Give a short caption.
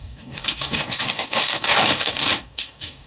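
Trading-card booster pack and cards being handled.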